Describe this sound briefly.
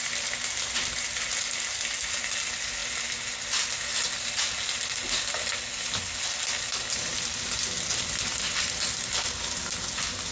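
Egg-coated Spam slices frying in oil in a nonstick pan: a steady sizzle with frequent small crackling pops.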